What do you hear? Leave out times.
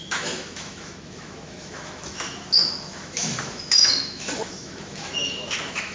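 Table tennis rally: the celluloid or plastic ball clicking off paddles and the table in quick succession. Short high shoe squeaks come from the wooden floor now and then.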